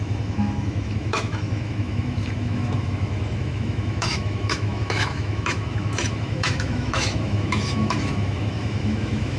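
Metal spoon and fork clinking and scraping against a plate while rice is scooped up. There is one click about a second in, then a quick series of about ten clicks from about three and a half to seven and a half seconds in.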